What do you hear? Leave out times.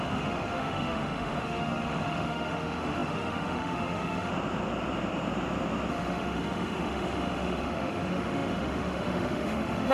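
Class 43 HST diesel power car running steadily.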